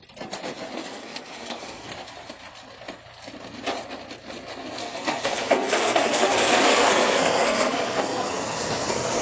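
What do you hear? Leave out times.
Stones pouring out of a tractor-mounted stone picker's tipped steel hopper into a trailer.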